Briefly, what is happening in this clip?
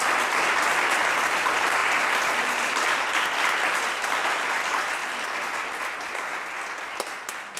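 Audience applauding.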